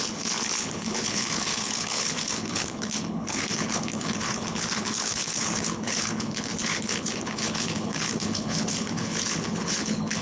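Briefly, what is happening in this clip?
Plastic ziplock bag crinkling and rustling in uneven bouts as a feather-fletched arrow is pushed in and ruffled around in waterproofing powder inside it.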